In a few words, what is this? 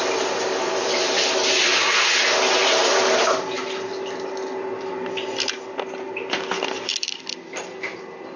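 shower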